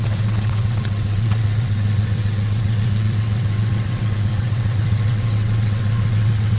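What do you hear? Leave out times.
Kansas City Southern diesel locomotives running steadily as they approach at the head of a container train, a low engine rumble throughout.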